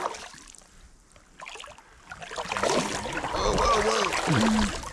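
Shallow creek water sloshing and splashing around a wader's legs, quiet at first and getting louder from about halfway through.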